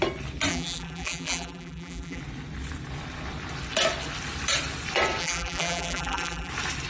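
Raw beef strips sizzling as they are spooned into hot oil in a cast-iron kazan, with a metal spoon clinking sharply about seven times.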